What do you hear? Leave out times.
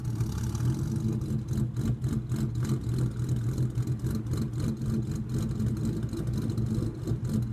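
A 2014 Ford Mustang's 3.7-litre V6, with long-tube headers, an H-pipe and a muffler delete, idles with a choppy, pulsing note from its ghost cam tune.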